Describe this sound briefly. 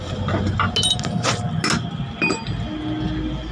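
A hammer striking a steel drift on a Hino truck's steering knuckle to drive in the kingpin.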